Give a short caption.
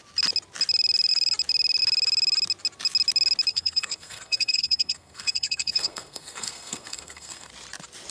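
XP pinpointer beeping at a high pitch as it is probed around the hole wall.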